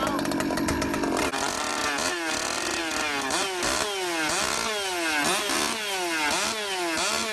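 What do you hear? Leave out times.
Two-stroke chainsaw running at a steady high speed.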